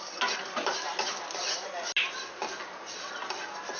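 Wooden spatula stirring moong dal as it roasts in a nonstick kadai: a steady gritty rustle of the grains, with repeated scraping strokes across the pan. The dal is being roasted until it changes colour.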